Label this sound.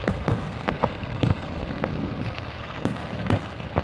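fireworks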